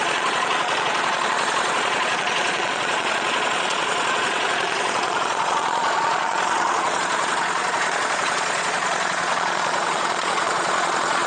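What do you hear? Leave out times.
Portable drum concrete mixer's small single-cylinder diesel engine running steadily.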